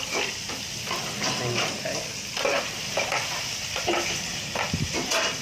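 Meat, garlic and chilli sizzling in hot oil in a frying pan, a steady frying hiss, while a utensil stirs them with irregular scrapes and taps against the pan.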